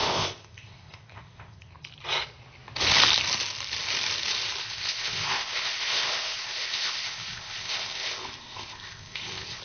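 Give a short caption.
Noodles being slurped and chewed close to the microphone.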